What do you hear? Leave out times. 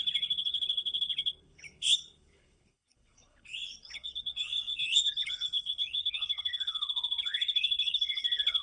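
Drongo singing a long rolling trill. First comes a fast, steady series of high notes.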